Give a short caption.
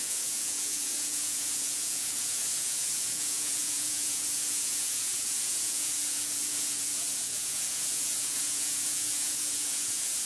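Automatic shoe-outsole spraying machine running: a steady, loud spray hiss.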